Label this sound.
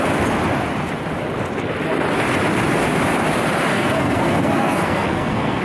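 waves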